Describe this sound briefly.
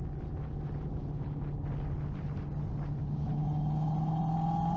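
Ford Mustang's engine running steadily under way.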